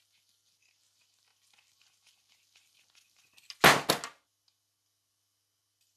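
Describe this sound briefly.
Hammer striking a hand impact driver set on a seized, rusted screw in a hammer drill's housing, to break it loose.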